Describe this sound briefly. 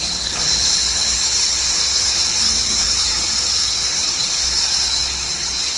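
Handheld electric rotary tool running with a steady high whine as it grinds down an African grey parrot's nails.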